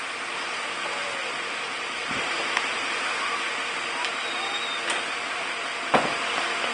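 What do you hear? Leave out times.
Steady outdoor background noise with faint distant voices.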